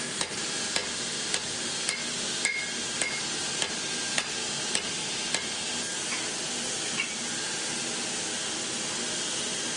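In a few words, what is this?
forging hammer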